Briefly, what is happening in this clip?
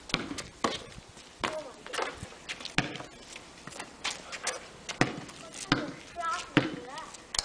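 A basketball being dribbled and bouncing on a concrete driveway: sharp slaps in irregular runs.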